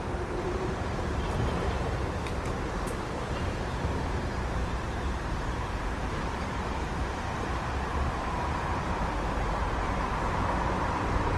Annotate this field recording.
Soundscape next to Bratislava´s Lafranconi bridge